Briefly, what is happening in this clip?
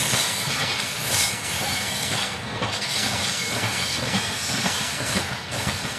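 Loaded coal cars rolling past on steel wheels.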